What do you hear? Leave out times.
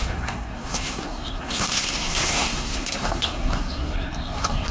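Footsteps crunching and scuffing on gritty ground.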